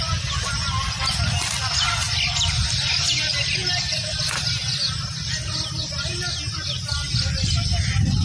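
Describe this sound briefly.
Wind buffeting a phone microphone as a steady low rumble.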